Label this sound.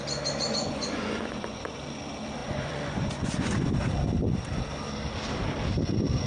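aircraft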